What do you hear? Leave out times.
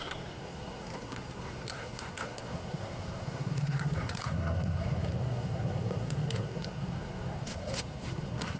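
Scattered sharp clicks and snaps as giant freshwater prawns are cut and cleaned by hand.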